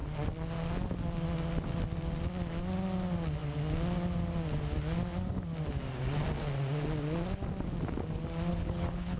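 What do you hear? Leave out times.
Electric motors and propellers of a small radio-controlled drone hovering, heard close from its onboard camera: a steady buzz whose pitch keeps dipping and rising.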